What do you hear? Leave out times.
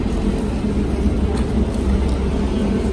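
Steady low outdoor rumble with a faint steady hum running through it.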